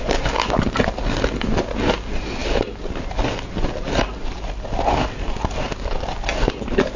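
Crunching and chewing of freezer frost eaten off a metal spoon, close to the microphone: a dense, crisp crackling that keeps up throughout, with the spoon scooping more frost from the tub near the end.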